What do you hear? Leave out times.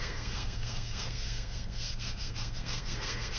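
Ballpoint pen scratching on paper in quick, repeated sketching strokes, faint.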